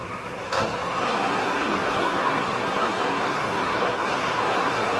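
Metal lathe switched on just under a second in, its motor and spindle with three-jaw chuck coming up to speed and then running steadily with a hum.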